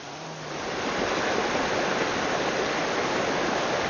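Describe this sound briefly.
Steady rushing noise like running water from a nearby stream.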